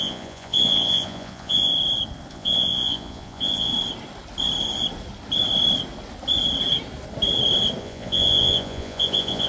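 Pacing whistle blown in short, even blasts about once a second, the cadence call that sets the paddle stroke for a Ngo long-boat crew. Near the end it breaks into a quick trill. A steady rush of background noise runs underneath.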